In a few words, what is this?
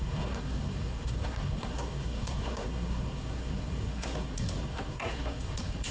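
clamp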